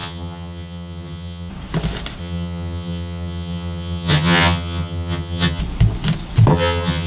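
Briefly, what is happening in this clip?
Card stock being laid down and pressed by hand onto a card base on a wooden desk: scattered taps, rubs and paper rustles.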